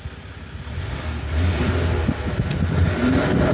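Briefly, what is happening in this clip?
Ram 1500 EcoDiesel's 3.0-litre V6 turbodiesel running at idle from the exhaust.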